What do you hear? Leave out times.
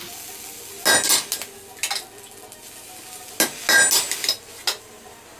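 Hammer blows on a handled hot chisel driven through red-hot iron on the anvil, splitting an eye open rather than punching it.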